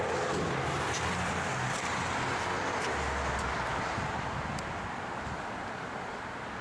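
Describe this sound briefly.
A road vehicle passing by.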